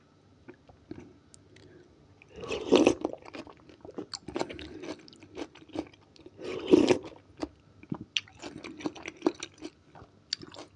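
Close-up eating of cold okroshka soup from a spoon: two louder wet sips about two and a half and six and a half seconds in, with wet, crunchy chewing and small mouth clicks in between.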